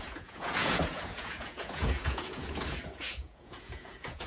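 Thin plastic wrap rustling and crinkling faintly and on and off as it is pulled off a mattress.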